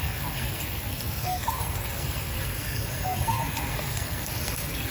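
A bird repeats a short call about every one and a half to two seconds, each a brief note that rises at the end, over a steady low rumble. Two faint sharp clicks come near the end.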